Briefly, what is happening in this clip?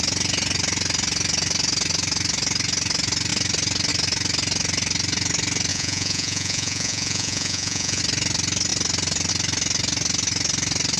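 Engine of a motorized outrigger boat (bangka) running steadily under way, with a steady high hiss of water rushing past the hull.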